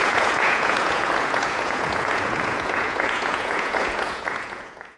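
Audience applauding, a dense patter of clapping that fades near the end and then cuts off suddenly.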